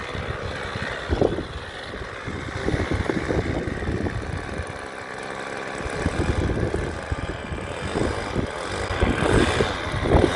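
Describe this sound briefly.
An RC model airplane's small engine running steadily at idle.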